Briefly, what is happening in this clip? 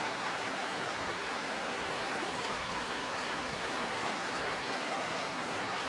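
Heavy rain falling steadily: a dense, even hiss with scattered faint ticks of drops.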